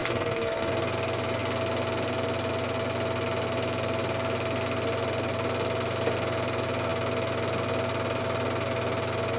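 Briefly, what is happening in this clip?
Film projector running steadily.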